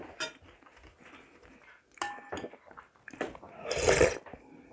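Metal spoon clicking and clinking against a porcelain soup bowl, with one clink ringing briefly a little after two seconds in. About four seconds in comes a loud slurp of noodle soup from the spoon.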